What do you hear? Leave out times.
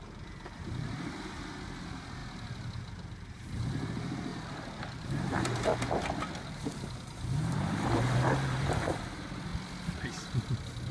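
Isuzu Rodeo SUV engine revving in low gear as it drives up a snowy dirt track and climbs a bank, its pitch rising and falling several times.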